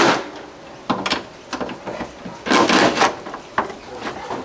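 Cordless impact wrench (rattle gun) with a 13 mm socket undoing the bonnet hinge bolts in two short bursts, one right at the start and another about two and a half seconds in, with small clicks of tool and metal between.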